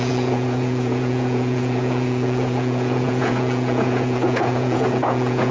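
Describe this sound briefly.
Samsung front-loading washing machine running a wash: a steady hum from the drum drive.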